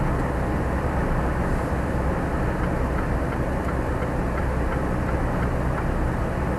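Steady engine and road noise of a truck cruising at about 84 km/h, heard from inside the cab.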